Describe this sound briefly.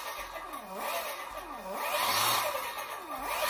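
48 V three-phase brushless e-bike motor, driven by its controller, spinning up and slowing again as the twist-grip throttle is opened and released over and over.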